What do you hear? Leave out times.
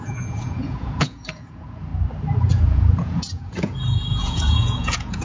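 Handling noise of a phone being carried and moved about: scattered clicks and knocks.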